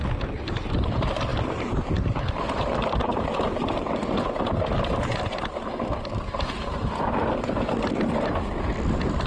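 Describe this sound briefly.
Scott mountain bike riding fast down a rough dirt trail: continuous wind buffeting on the microphone over the rumble of the tyres and a steady clatter of knocks and rattles from the bike on the bumpy ground.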